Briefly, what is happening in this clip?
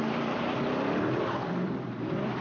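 A car doing donuts: its engine revving up and falling back over and over while the spinning rear tires squeal and screech on the pavement.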